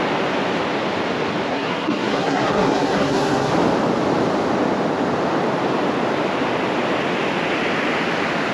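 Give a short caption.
Ocean surf on a sandy beach: a continuous wash of breaking waves and water running up the sand, swelling and easing.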